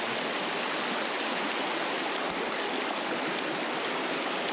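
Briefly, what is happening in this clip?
Mountain stream rushing over rocks, a steady, even sound of flowing water.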